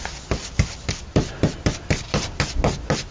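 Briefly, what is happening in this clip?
Sanding on the antique teapot.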